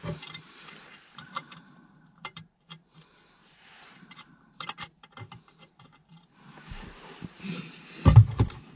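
Small clicks, taps and rustling of plastic mount pieces and small screws being handled and fitted at a car's rear-view mirror stem, with a few louder, heavier thumps near the end.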